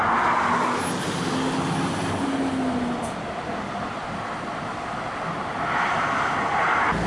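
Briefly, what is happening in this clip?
Highway traffic noise: a steady stream of cars and lorries going by, swelling and fading as vehicles pass.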